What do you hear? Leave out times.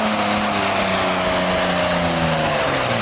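Ford 9600 pulling tractor's turbocharged diesel engine running flat out under load down the track.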